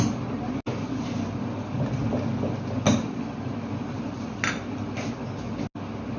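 Plastic vacuum cupping set with its hand pump gun: a few sharp plastic clicks and clacks as cups are pumped onto the skin and handled, over a steady low hum.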